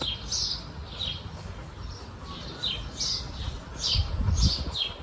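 Small birds chirping faintly, a short high chirp that falls in pitch repeating every half second or so, with a brief low rumble about four seconds in.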